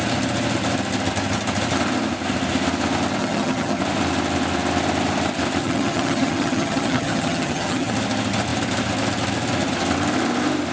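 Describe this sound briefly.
Dodge Coronet 500's Hemi V8 with dual four-barrel carburettors running loudly, mostly at idle, with a few revs now and then.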